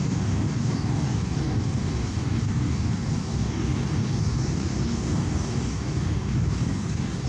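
Steady low rumbling outdoor noise, with no distinct events.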